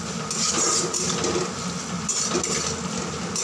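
Chopped onion and garlic sizzling in hot oil in a metal kadai while a metal spatula stirs them, scraping against the pan in three strokes.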